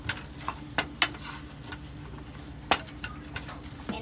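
Onions and bell peppers sizzling in a skillet as they are stirred, with the utensil knocking and scraping against the pan several times; the sharpest knocks come about a second in and near three seconds.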